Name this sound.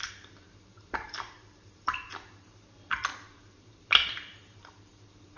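water bubbles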